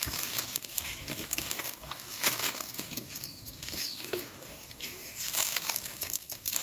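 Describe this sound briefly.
Crackling and rustling of a fishing net and dry leaves on grass as small fish are picked out of the mesh by hand, many small irregular crackles.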